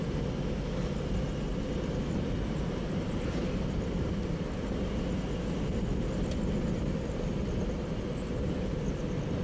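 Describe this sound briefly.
Steady engine and road noise of a moving car, heard from inside the cabin, a continuous low rumble.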